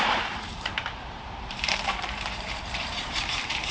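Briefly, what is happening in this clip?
Coarse granular bonsai soil mix being scooped and poured into a bonsai pot: a gritty rattle of granules in a series of pours, with several sharp knocks between them.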